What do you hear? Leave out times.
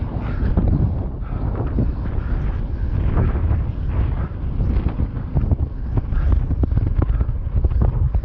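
Wind rushing over an on-board camera microphone while a mountain bike is ridden on trail, with a steady low rumble and frequent short clicks and knocks from the bike.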